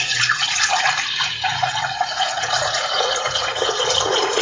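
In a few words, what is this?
water pouring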